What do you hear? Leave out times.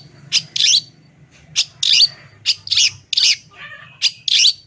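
Long-tailed shrike (East Java cendet) singing.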